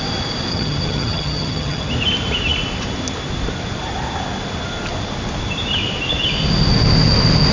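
Insects trilling steadily in high, even tones, with short bird chirps about two seconds in and again about five and a half seconds in. A low rumble builds over the last second and a half.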